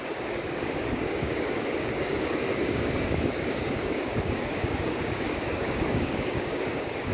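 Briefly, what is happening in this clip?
Ocean surf breaking along the beach, a steady wash of noise, with wind buffeting the microphone in an uneven low rumble.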